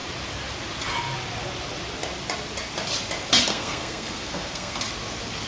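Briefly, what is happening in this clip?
Chicken and tomatoes sizzling in a steel karahi wok over gas flames, with scattered clanks and scrapes of metal pans and utensils.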